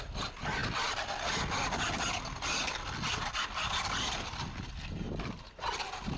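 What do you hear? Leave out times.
Traxxas X-Maxx 8S RC monster truck driving hard over grass and dirt: a loud, busy mix of electric drive noise and tyre and ground noise, surging up and down.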